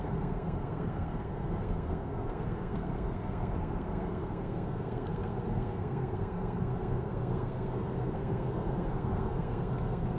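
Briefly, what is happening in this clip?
Car cabin noise while driving uphill: a steady low engine drone with road rumble.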